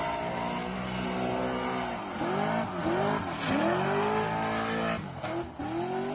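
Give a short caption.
Drift car engine revving hard through a slide, its pitch dropping and climbing back again several times as the throttle is worked. A hiss of tyre squeal runs underneath.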